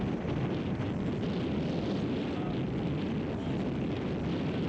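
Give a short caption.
Wind rushing over the microphone of a camera carried on a moving bicycle: a steady, loud rumbling rush.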